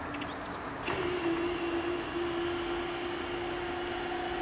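Electric drive of a level-crossing barrier switching on with a click and running with a steady motor hum as the barrier arms lower.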